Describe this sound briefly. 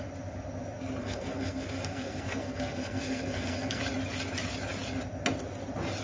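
A wire whisk stirs a thickening milk, flour and cheese sauce in a metal pan, scraping steadily.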